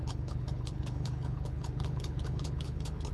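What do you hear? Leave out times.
Pepper grinder twisted by hand.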